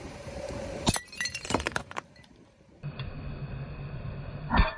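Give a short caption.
Ceramic cups cracking and breaking under a car tyre.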